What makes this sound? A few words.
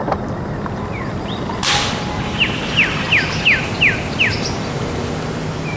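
air rifle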